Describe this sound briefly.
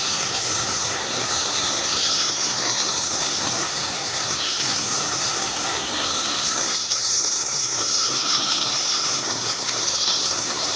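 Petrol brush cutter running steadily at high speed, its nylon line head cutting through grass.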